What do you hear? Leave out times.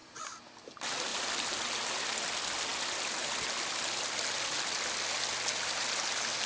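Snowmelt creek running over rocks.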